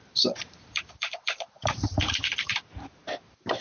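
Typing on a computer keyboard: an irregular run of key clicks.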